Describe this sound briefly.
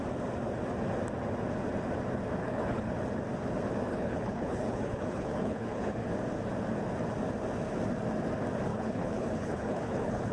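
Car cruising at highway speed, heard from inside the cabin: a steady, unchanging mix of engine, tyre and wind noise.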